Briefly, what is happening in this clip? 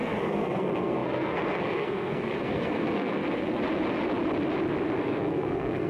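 Steady jet roar of a Vickers Valiant bomber's turbojets as it flies past low, heard through an old newsreel soundtrack.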